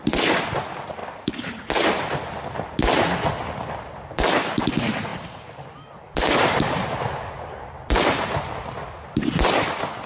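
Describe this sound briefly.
Fireworks display.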